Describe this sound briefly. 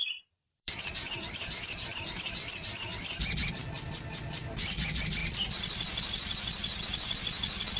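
Songbird singing in long, rough, fast high trills.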